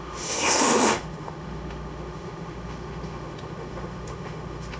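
One loud slurp of spicy chewy jjolmyeon noodles, lasting under a second, about half a second in. Only a few faint small clicks follow.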